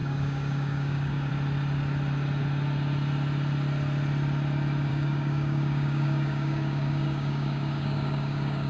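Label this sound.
aircraft tug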